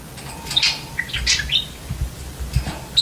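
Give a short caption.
Budgerigars chirping.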